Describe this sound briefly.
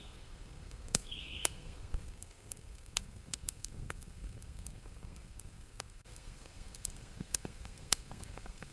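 Wood fire burning in an earthen pit kiln, crackling with sharp, irregular pops over a low rumble.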